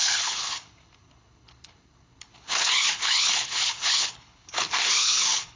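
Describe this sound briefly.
Cordless impact driver spinning a socket on an extension, backing out the bolts of a transmission governor pressure solenoid body. It runs in about six short spurts with brief pauses between them, one for each fastener.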